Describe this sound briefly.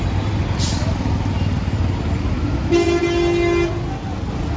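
Heavy traffic in a congested street. A large vehicle's engine runs close by with a deep rumble for the first two-thirds.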